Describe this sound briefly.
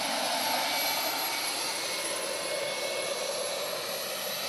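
Vario XLC Carrier turbine-powered model helicopter in flight: the steady high whine of its gas turbine with the whir of the rotors, slowly shifting in tone as it moves about.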